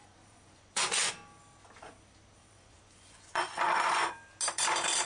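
Dishes and cooking utensils clattering. There is a sharp clink about half a second in, then two longer stretches of clatter in the second half.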